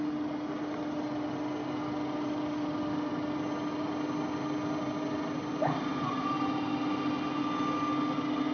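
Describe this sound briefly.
K+G Wetter SM 45 STL bowl cutter starting up and running empty with a steady motor hum.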